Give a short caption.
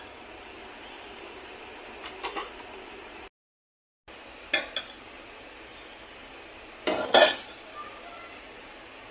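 A metal ladle clinking against a metal pot and a steel serving bowl as sabudana kheer is scooped out and served.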